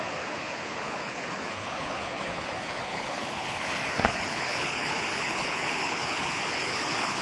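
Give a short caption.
Steady rushing of water from the waterfall.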